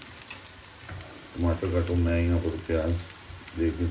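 Chopped onions sizzling in oil in a non-stick frying pan, stirred with a silicone spatula. A louder pitched, voice-like sound comes in over the frying from about one and a half seconds in and again near the end.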